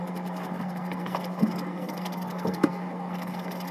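Soft charcoal pencil making short strokes on paper: faint scratching with a few light ticks about one and a half and two and a half seconds in, over a steady low hum.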